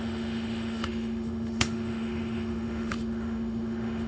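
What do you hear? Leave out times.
Handheld butane torch hissing in passes over wet epoxy resin, over a steady background hum.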